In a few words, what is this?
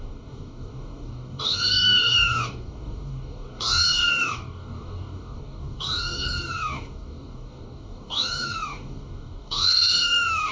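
cat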